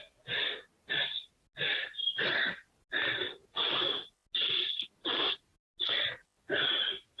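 A man breathing hard and rhythmically from exertion, short breaths at about one and a half a second, with silence between each breath.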